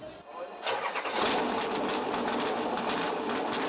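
Engine of a 1976 Chevrolet Monza race car built by DeKon Engineering starting up about a second in, then running loud and steady.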